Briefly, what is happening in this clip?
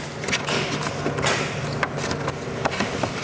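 Vinyl wrap film rustling and rubbing as it is handled and tacked down by hand onto a plastic grille trim panel, with many small scratchy rubs over a steady low hum.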